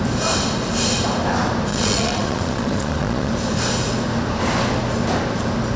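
A steady low hum, with short bursts of hiss coming and going every second or so.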